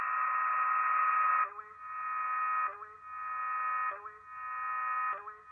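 Shortwave reception of the G06 numbers station over a WebSDR, near 4460 kHz: a steady buzzing tone built of several pitches, broken off and restarted about every second and a bit, each segment starting with a short upward sweep.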